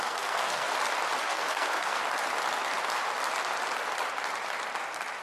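Conference hall audience applauding: dense, steady clapping that eases off slightly near the end.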